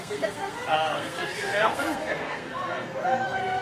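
Several people chatting and talking over one another in a small crowded room. Near the end one voice holds a single long, steady sound.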